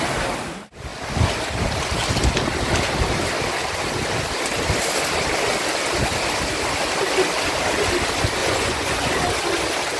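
Shallow spring-fed stream running over gravel, with water trickling down the rock wall of the canyon, and wind buffeting the microphone. The sound drops out briefly about half a second in.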